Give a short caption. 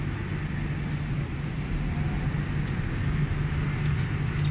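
Steady low drone of an idling engine.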